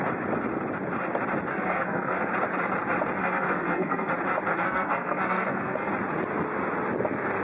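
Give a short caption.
Steady wind noise on the microphone of a bicycle-mounted compact camera while riding, with small ticks and rattles scattered throughout.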